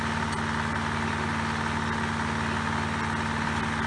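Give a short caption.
Diesel engine of a small circular sawmill running steadily at a constant speed.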